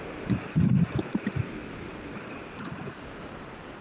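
A few scattered, sharp clicks of a computer mouse and keyboard as a link is pasted, with one soft low bump about a second in.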